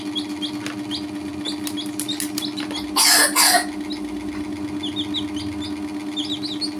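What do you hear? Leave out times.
Baby chicks peeping, a scatter of short high peeps over a steady low hum.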